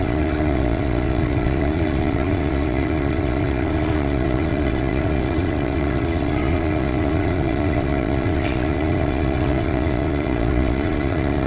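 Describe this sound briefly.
Small electric aquarium pump humming steadily, with air bubbling through the water of a goldfish bowl.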